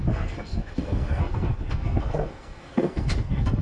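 Wind buffeting the microphone on an open boat at sea, a heavy low rumble that drops away briefly about two and a half seconds in. Muffled voices and a few sharp clicks come near the end.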